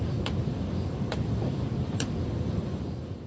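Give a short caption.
Wooden spoon stirring coffee in a stainless steel sierra cup, tapping and clicking lightly against the metal a dozen or so times, one tap louder than the rest, over a steady low background rumble.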